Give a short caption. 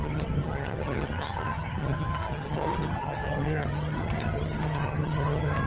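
Voices of players and spectators around a softball field.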